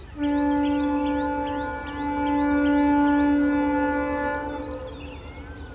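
Indian Railways locomotive air horn sounding one long blast. It starts about half a second in, dips briefly about two seconds in, swells again and fades out near the end. Birds chirp throughout.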